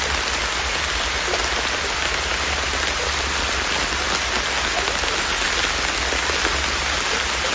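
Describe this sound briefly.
Steady, even outdoor hiss on a camera's soundtrack, like light rain or wind noise, with a low rumble underneath.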